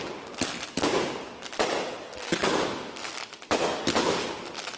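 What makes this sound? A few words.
fireworks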